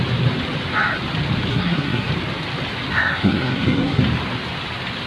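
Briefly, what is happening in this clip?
Heavy rain falling steadily on the ground, trees and standing water.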